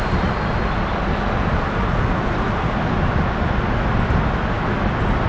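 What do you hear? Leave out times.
Steady low rumble of wind buffeting the microphone outdoors, with no distinct events.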